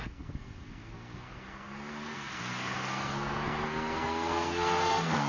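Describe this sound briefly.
Suzuki SV650 V-twin with a MIVV Oval exhaust accelerating hard toward the microphone, its note climbing steadily.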